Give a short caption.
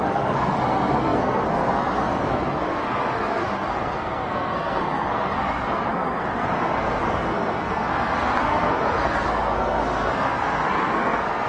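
Traffic on a dual carriageway: heavy lorries and cars passing one after another, their tyre noise and diesel engines swelling as each vehicle approaches and fading as it goes by.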